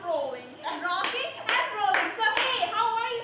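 About four sharp hand claps, roughly two a second, in the middle of excited talking.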